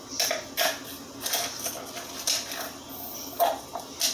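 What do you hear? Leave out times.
A person gulping down a thick blended protein shake from a cup.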